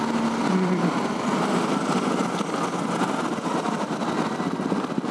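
Motorcycle engine running steadily while riding through city traffic, with road and wind noise.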